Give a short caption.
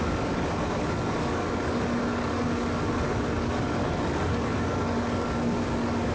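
Tokyu 8500 series electric train running at speed, heard from the driver's cab: steady wheel-and-rail noise and strong wind noise, with the series' distinctive traction-motor whine held at a steady pitch.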